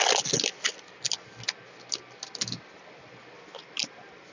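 Baseball trading cards being handled and flipped through by hand: a short rustling, crinkly burst at the start, then a few sharp, isolated clicks of card edges snapping against each other.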